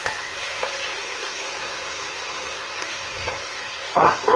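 Sliced onions sizzling in a little hot oil in a large non-stick pot: a steady hiss with a few small crackles. Two short, louder sounds come near the end.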